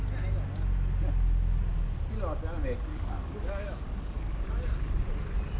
cologne, kyllstrasse, autowerkstatt
soundmap nrw/ sound in public spaces - in & outdoor nearfield recordings